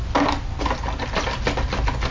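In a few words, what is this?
plastic tub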